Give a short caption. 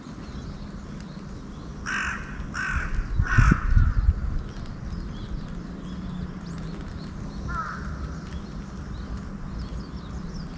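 Crows cawing.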